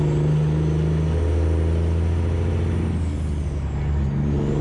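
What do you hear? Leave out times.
Straight-piped Freightliner Classic XL semi truck accelerating up through the gears. The diesel's note climbs in each gear and breaks off briefly at roughly six shifts, with a thin high whine rising along with each pull.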